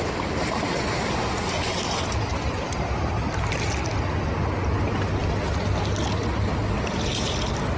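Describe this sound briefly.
Black Sea waves washing steadily, with wind rumbling on the microphone and a few faint ticks.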